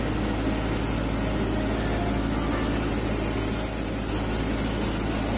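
Diesel excavator engine idling steadily, a constant low hum with no breaks.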